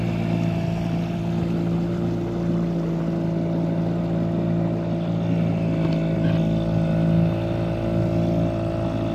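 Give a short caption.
Diesel engine of a small open boat running at a steady speed while under way on calm water, an even sound that changes little.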